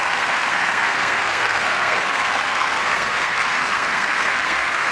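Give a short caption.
Audience applauding steadily in an ice arena.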